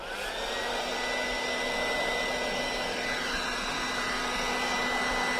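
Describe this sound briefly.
Handheld heat gun blowing hot air over screen-print transfer paper to melt the transfer glue layer.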